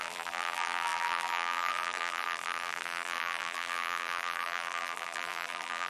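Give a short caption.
Arena audience applauding steadily after a figure skating program.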